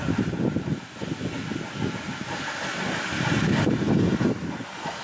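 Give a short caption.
Steam locomotive working.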